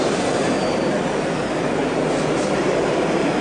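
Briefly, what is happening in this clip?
Hydraulic system of a 1:8 scale radio-controlled Cat D250E articulated dump truck running steadily as the tipper body lowers after dumping.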